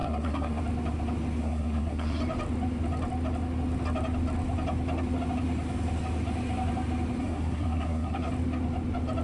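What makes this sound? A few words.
truck engine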